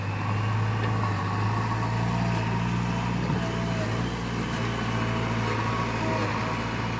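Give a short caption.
JCB 3DX backhoe loader's diesel engine running steadily as the machine works, with a fainter wavering whine above the engine note.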